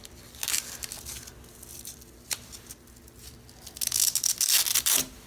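Velcro (hook-and-loop) strap of a surfboard leash being pulled apart: one short rip just under a second in, then a run of quick rips lasting about a second near the end.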